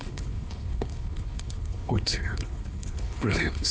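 A man's soft, murmured voice, twice, over a steady low hum, with faint scattered clicks from handling the lens held up to the camera.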